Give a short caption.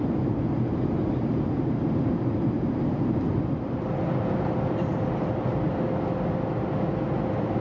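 Cabin noise of a Boeing 737-500 in flight: the steady roar of its CFM56 turbofan engines and the airflow over the fuselage, with a constant hum and a faint high whine.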